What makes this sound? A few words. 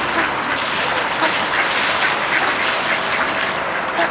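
duck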